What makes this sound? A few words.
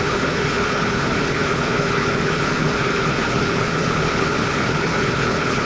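light aircraft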